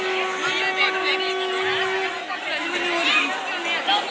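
Indoor crowd of many people talking at once, a dense babble of overlapping voices. Through the first half a single steady note is held, then stops a little past two seconds in.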